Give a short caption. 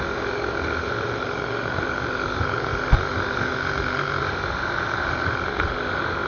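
Mini bike's 212cc single-cylinder four-stroke engine running under way through a pipe with a screw-on muffler.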